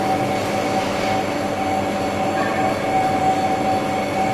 cafeteria of the german federal archives berlin-lichterfelde, lulled by the sound of refrigerators, kitchen staff preparing lunch
the city, the country & me: november 11, 2015